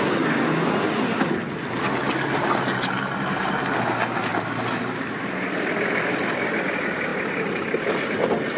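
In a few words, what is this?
car engine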